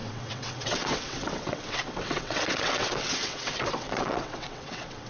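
Plastic scoop digging into a paper sack of flour and tipping flour into a stainless-steel mixing bowl: a few bouts of paper rustling, scraping and soft pouring, the loudest in the second half.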